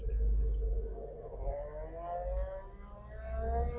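1939 Chevrolet Master 85's straight-six running under a low rumble as the car pulls away, with a whine that rises in pitch as it gathers speed, drops back about two-thirds of the way in, then starts rising again near the end.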